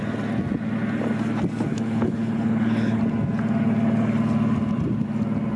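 Motorboat engine running with a steady, low drone.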